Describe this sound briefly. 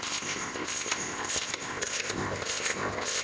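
The gears and moving parts of a sectioned TVS 50 two-stroke engine and gearbox turning over, a steady mechanical clatter with regular clicks.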